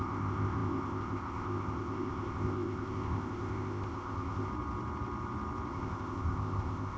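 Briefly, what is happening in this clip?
Rheem gas furnace's draft inducer motor running with a steady hum and a steady whine, during an ignition trial with the gas valve shut off.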